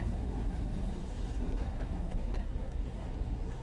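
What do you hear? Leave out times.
Freight train of covered hopper cars rolling past at close range: a steady, loud rumble of steel wheels on rail with clickety-clack over the rail joints.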